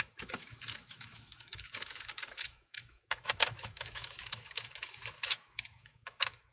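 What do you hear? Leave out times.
Irregular runs of quick clicks and ticks from a Phillips PH1 screwdriver turning out the laptop's bottom-cover screws.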